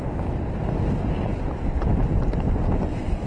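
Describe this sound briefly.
Airflow of paraglider flight buffeting the camera's microphone: a loud, gusty rumble of wind noise that rises and falls.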